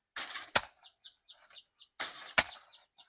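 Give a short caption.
Sharp knocks at irregular intervals.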